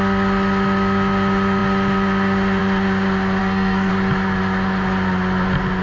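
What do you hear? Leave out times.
Youth ATV engine running at a steady, held speed while riding, heard close up from on board; its pitch barely changes throughout.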